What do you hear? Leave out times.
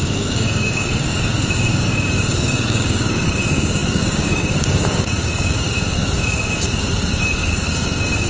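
Steady outdoor ambience.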